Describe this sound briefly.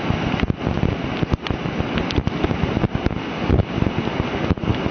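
Muddy floodwater rushing over rocks: a steady rushing noise with frequent sharp crackles throughout.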